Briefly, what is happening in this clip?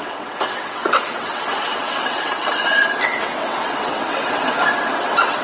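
Tram running along its track, the wheels squealing in short high tones again and again, with scattered sharp clicks from the rails.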